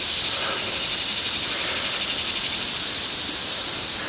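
Crickets chirping steadily in the grass: a high-pitched, rapidly pulsing trill.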